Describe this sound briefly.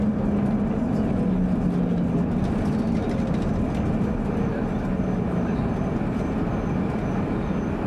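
Ex-Philadelphia 1947 PCC streetcar running along street track, heard from inside the car, with a steady running noise and a motor whine that rises and falls in pitch.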